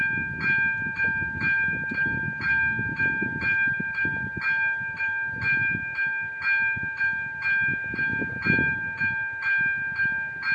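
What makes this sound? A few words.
crossing bell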